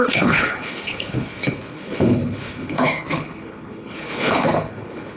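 Metal tools clinking and knocking against steel machine parts in a handful of separate strikes, the one about two and a half seconds in ringing briefly.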